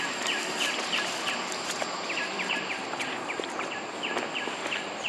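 Outdoor ambience: a steady high-pitched whine with rapid, repeated short chirps, several a second, over a constant hiss. Faint scattered ticks and rustles of dry leaves come from young monkeys scuffling on the ground.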